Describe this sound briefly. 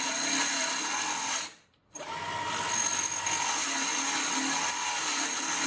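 Small 775 DC motor power spindle running steadily as its drill bit bores into a metal plate, powered at 16 volts from a variable supply.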